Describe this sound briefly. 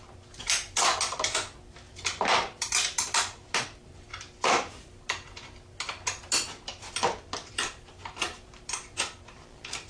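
Hand wrenches clicking and clinking against the steel bolts and nylon lock nuts of a foot peg extender as they are tightened down: many short metallic clicks in irregular clusters.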